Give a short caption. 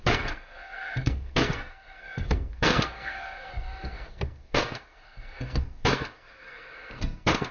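Cordless nail gun firing nails through plywood sheathing into the wood framing behind it: about a dozen sharp shots at irregular intervals, tacking the sheet in place around its edges.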